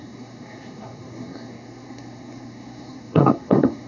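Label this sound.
room tone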